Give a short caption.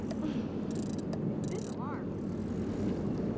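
Sportfishing boat's engines running steadily under a wash of water and wind.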